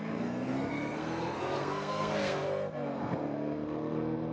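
A car engine accelerating: its pitch rises steadily for about two and a half seconds, dips briefly around three seconds in, then holds steady.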